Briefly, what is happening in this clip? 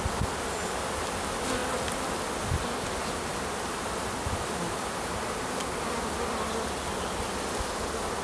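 Honeybees buzzing around an opened hive, a steady hum.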